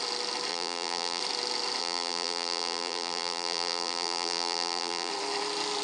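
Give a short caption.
Singer 15C sewing machine's electric motor running steadily, pedal held down and handwheel released, spinning the bobbin winder to fill a bobbin while the needle bar stays still.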